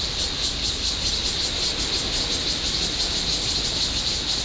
金樽, Donghe Township - On the coast
Cicadas sound, Traffic Sound, Sound of the waves, Tourists Recreation Area, The weather is very hot
Donghe Township, 花東海岸公路113號, September 2014